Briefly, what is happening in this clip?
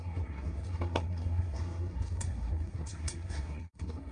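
Close-miked chewing and mouth sounds of people eating chole bhature: soft wet smacks and small clicks over a steady low hum.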